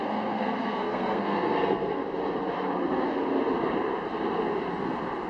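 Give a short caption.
Bombardier Dash 8 Q400's two turboprop engines at takeoff power as the airliner climbs out, a loud steady engine and propeller noise with a few held tones running through it, easing slowly.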